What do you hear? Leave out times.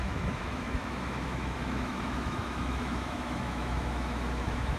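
Truck engine idling steadily.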